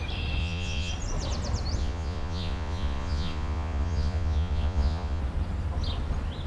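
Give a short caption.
Songbirds singing and chirping.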